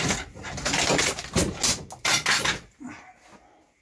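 Rustling and knocking of objects being moved about and picked up on a workbench, with one sharp clack a little under two seconds in; the handling noise stops about three seconds in.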